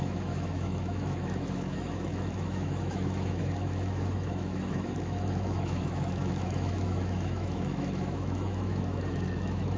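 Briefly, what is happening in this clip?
Riding lawn mower's engine running steadily while mowing, a constant low hum.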